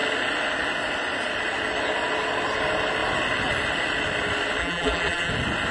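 Radio-controlled Wedico CAT 345D model excavator's hydraulic pump whirring steadily as the boom and sand-filled bucket are worked, with voices in the background.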